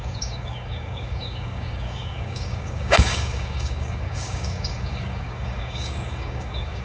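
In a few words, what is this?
golf swing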